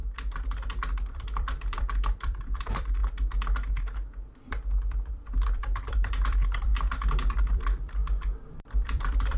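Computer keyboard typing: quick, irregular key clicks, with short pauses about halfway and near the end, over a steady low hum.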